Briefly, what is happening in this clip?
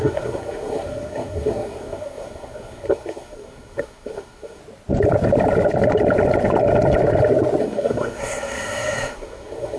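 Scuba diver breathing through a regulator underwater: a moderate breathing sound first.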